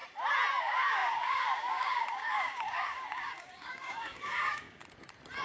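A group of young children shouting together in high-pitched voices, loudest in the first half and then dying down.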